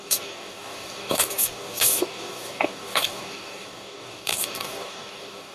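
Handwritten paper index cards being handled and swapped: a string of short paper rustles and taps, bunched in several quick clusters, over a steady low background hum.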